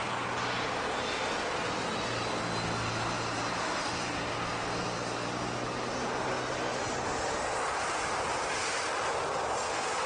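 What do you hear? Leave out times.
Boeing 737-300 freighter's twin CFM56-3 turbofan engines running as the jet rolls on the runway: a steady loud jet roar with a faint high whine.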